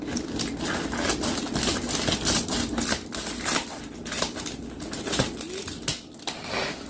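Scissors snipping through a plastic padded mailer, with the plastic crinkling and crackling as it is cut and handled: many short, irregular snips and rustles.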